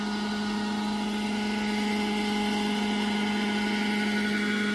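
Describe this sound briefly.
Hirobo EC-135 scale RC helicopter running in flight.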